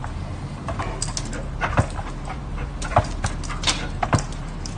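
Dogs' paws knocking and scratching against a glass storm door: several sharp knocks, the loudest about two seconds in, as a German Shepherd jumps up against the door.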